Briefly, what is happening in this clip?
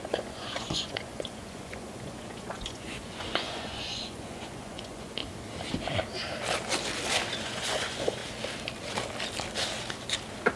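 Close-miked eating: instant noodles slurped and chewed and roasted chicken wings bitten, with many wet smacking and clicking mouth sounds and a few hissy slurps.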